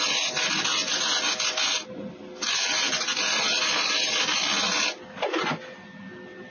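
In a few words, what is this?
MIG welder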